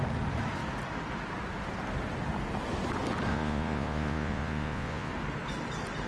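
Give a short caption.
Road traffic at a grade crossing.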